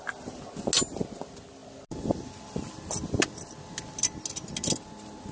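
Scattered light metallic clinks and knocks as steel parts and tools are handled, with one sharp clink about half a second in and denser, louder knocking near the end.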